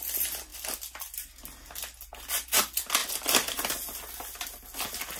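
A plastic mailer envelope being opened, crinkling and rustling in irregular scratchy strokes, with the odd tearing sound.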